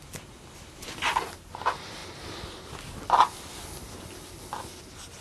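Cotton patchwork fabric being handled and slid across a cutting mat while the pieces are lined up and pinned: a few short, soft scuffs and rustles.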